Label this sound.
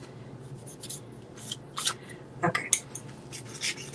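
handling noise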